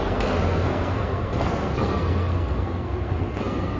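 Steady background noise of a large sports hall, an even hiss over a low hum, with a couple of faint knocks near the end as a badminton rally starts.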